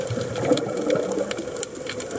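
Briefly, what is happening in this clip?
Underwater sound heard through a submerged camera: a steady hiss scattered with crackling clicks.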